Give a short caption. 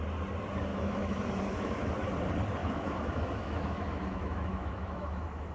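Zurich city tram passing close by.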